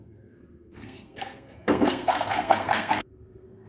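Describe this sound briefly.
Eggs being beaten with a whisk in a stainless steel tumbler.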